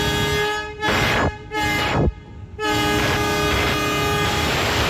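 Pakistan Railways GMCU-15 diesel locomotive's air horn sounding a loud chord, broken off just before a second in. Two short blasts follow, each dropping in pitch as it cuts off, then after a brief pause the chord is held again for about three seconds.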